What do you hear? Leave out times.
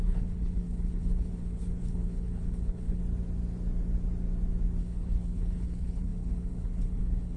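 A steady low hum runs throughout, with a handful of small, sharp clicks scattered through it.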